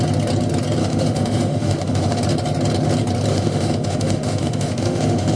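Car engine running steadily with a deep exhaust rumble, cutting off abruptly near the end.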